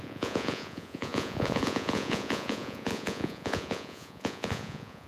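Aerial fireworks shells bursting in quick succession: sharp bangs about three a second, overlapping one another.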